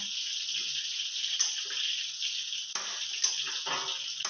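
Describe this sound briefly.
Food frying in hot oil in a wok: a steady sizzle. A metal spatula scrapes and clinks against the wok a few times.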